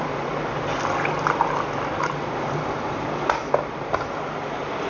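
Tomato-based stew simmering in an enamelled pot on a gas burner: a steady bubbling hiss, with a few short pops between about one and four seconds in.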